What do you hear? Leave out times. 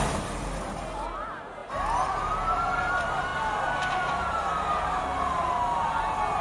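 Siren-like wail played over PA loudspeakers as the intro of the dance track.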